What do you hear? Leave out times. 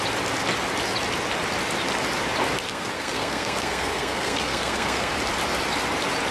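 Steady rain falling, with many individual drops ticking close by.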